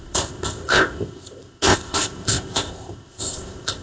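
Deck of tarot cards being shuffled by hand: a faint, irregular series of short card snaps and swishes, about nine in four seconds.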